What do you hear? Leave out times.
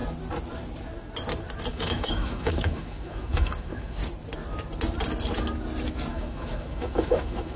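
Light metallic clicks and clinks in several short clusters as the top cover and its screws are fitted back onto a motorcycle carburettor.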